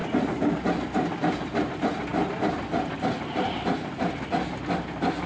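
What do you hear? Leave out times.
112-year-old steam traction engine pulling a weighted drag.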